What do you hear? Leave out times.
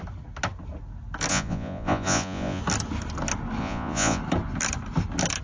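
Hand ratchet clicking in short, irregular strokes while a screw is turned into a rear speaker mount.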